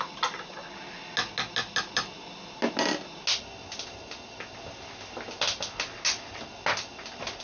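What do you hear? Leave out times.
Spoon stirring coffee in a mug.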